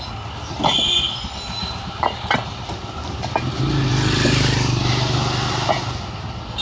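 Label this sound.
bricks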